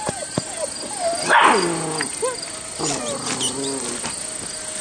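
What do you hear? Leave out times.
Young German Shepherd puppies play-fighting.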